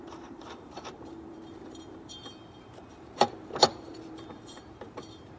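Hand tools clicking and clinking against the metal parts of a riding lawn mower during a repair, with small ringing pings and two sharp knocks close together about three and a half seconds in.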